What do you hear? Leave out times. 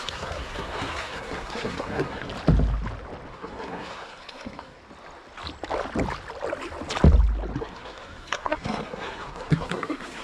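Water splashing and rushing around a kayak on the river.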